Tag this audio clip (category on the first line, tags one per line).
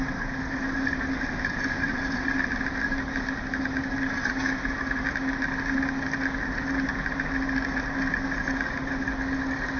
Soundscapes > Nature
raspberry-pi
phenological-recording
data-to-sound
natural-soundscape
Dendrophone
soundscape
nature
artistic-intervention
weather-data
modified-soundscape
sound-installation
alice-holt-forest
field-recording